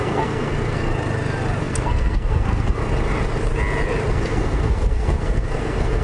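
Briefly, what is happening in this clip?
Motor-vehicle engines running steadily, with a thin steady whine above the rumble, and voices shouting and calling over them throughout.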